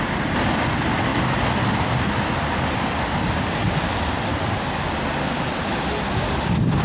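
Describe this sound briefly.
Steady outdoor noise of wind on the microphone and road traffic.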